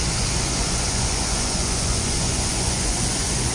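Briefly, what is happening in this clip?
Steady splashing hiss of a public fountain's water jets, with street traffic running underneath.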